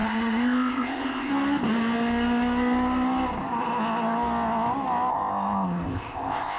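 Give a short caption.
Rally car engine driven hard through the gears: its pitch climbs in runs and drops back at each gear change.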